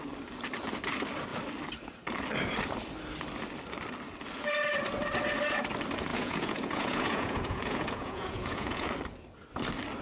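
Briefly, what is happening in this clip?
Mountain bike riding a dirt trail: tyres on dirt and the bike rattling over bumps, with many sharp knocks and clicks and rushing air noise.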